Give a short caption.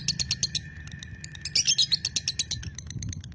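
A Fischer's lovebird sings a long, rapid chattering trill (ngekek) of the 'konslet' type.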